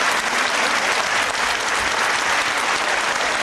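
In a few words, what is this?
audience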